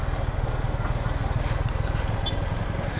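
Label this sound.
motorcycle engine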